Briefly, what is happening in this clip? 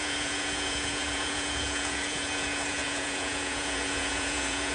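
Electric blender running steadily while grinding hard dry puppy kibble.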